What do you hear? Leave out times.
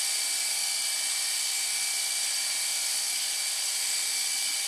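Handheld electric whisk running steadily with a high motor whine, its wire balloon whisk beating a cream and black-sesame mixture in a ceramic bowl.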